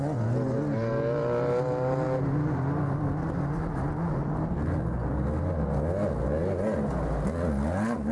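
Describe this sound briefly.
Off-road race vehicles' engines revving hard as they drive past on dirt, the pitch rising and falling over and over with the throttle.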